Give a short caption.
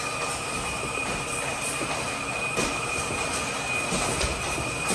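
A steady two-pitched high whine over a constant rumble, with short thuds scattered through it from boxing gloves landing and footwork on the ring canvas during sparring.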